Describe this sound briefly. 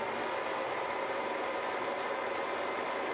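Blender running, puréeing dates, non-dairy milk and vanilla until smooth.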